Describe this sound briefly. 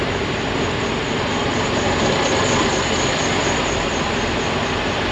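Semi-truck diesel engine running at low speed, heard from inside the cab, under a steady hiss.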